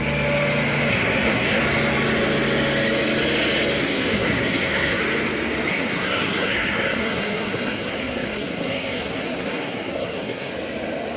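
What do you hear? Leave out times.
KiwiRail DL-class diesel-electric locomotive hauling a coal train of hopper wagons past at close range.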